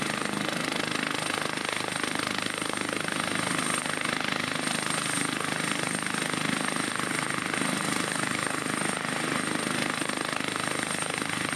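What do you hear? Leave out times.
Airbus H145 rescue helicopter running on the ground, its twin turboshaft engines and rotors turning steadily, with a steady high turbine whine over the rotor noise.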